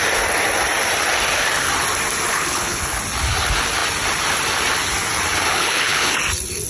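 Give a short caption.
Water spray from a garden hose hissing onto leafy lettuce and cabbage plants.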